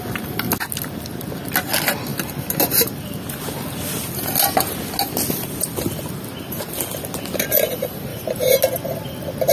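Camp cooking gear being handled: irregular light clicks and knocks of pots and utensils, the sharpest a little before the middle.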